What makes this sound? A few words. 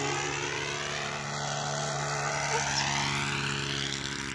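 model airplane engine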